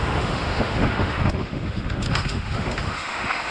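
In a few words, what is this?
mountain bike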